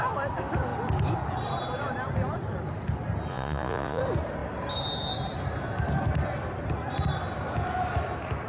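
Background din of a large hall full of volleyball courts: voices chattering and calling out, with volleyballs thudding on the floor now and then. A short, high whistle sounds a little past halfway.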